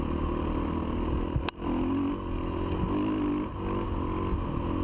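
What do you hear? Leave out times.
Dirt bike engine running under way over a rough dirt trail, its pitch rising and falling with the throttle, with the clatter of the bike over bumps.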